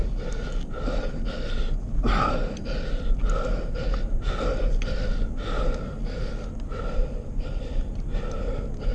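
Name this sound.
breathing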